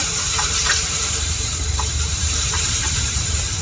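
Steady hiss of hot air from an Edsyn 1072 hot-air rework station's fan tip, blowing at about 8 PSI over a surface-mount chip's leads to reflow the solder, with a few faint ticks.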